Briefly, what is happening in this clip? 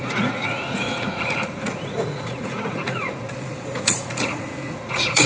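Fuji FCR Carbon X computed-radiography cassette reader running as it scans an imaging plate.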